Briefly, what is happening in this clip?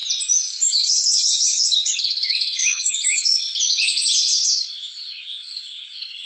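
Many small birds chirping and twittering in a dense, overlapping chorus, coming in waves with brief lulls; high and thin, with no lower sounds beneath it.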